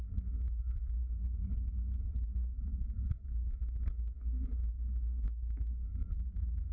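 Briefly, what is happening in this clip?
Steady low wind rumble buffeting the microphone of a camera riding on a mountain bike moving fast along dirt singletrack, with frequent small clicks and rattles from bumps in the trail.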